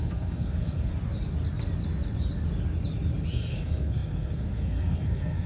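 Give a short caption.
Outdoor dusk ambience: insects keep up a fast, pulsing high-pitched trill throughout over a steady low rumble, with a few faint bird calls scattered through.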